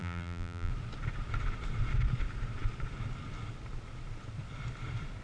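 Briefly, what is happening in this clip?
Mountain bike riding over a dirt trail: a steady low rumble with knocks and jolts from bumps.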